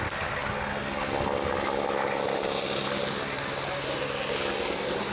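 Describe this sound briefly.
Firefighting helicopter carrying a slung water bucket.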